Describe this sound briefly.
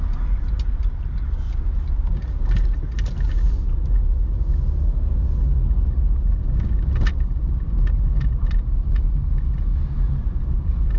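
Car on the move: a steady low rumble of engine and road noise.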